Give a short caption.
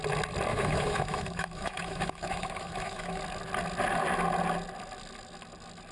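Bicycle riding fast down a rough dirt fire road: steady wind rush on the handlebar-mounted microphone, mixed with frequent clatter and knocks from the bike, which has no good suspension, jolting over the gravel.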